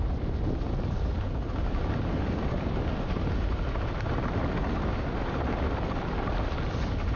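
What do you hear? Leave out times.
Wind rushing over the microphone of a camera moving fast down a ski run, a steady low rumble, with the hiss and scrape of edges sliding on groomed snow underneath.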